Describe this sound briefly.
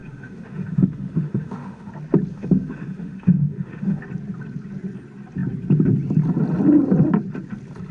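River water rushing and slapping against the hull of a rowed boat, with irregular short knocks and splashes, including an oar blade dipping into the water.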